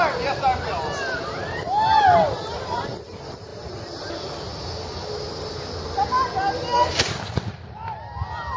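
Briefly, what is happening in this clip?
Voices of people talking over one another.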